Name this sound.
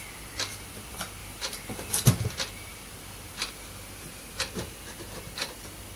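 clock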